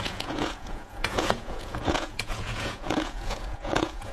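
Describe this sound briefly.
Crushed ice dusted with matcha powder being bitten and crunched in the mouth, a run of crisp, irregular crunches one after another.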